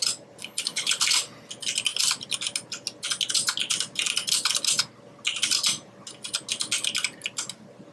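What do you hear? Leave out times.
Typing on a JD40 40% mechanical keyboard with Cherry MX Clear switches.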